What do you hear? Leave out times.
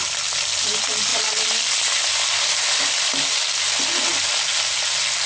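Chopped green chillies, garlic and curry leaves sizzling in hot oil in a metal kadhai, stirred with a slotted metal spatula.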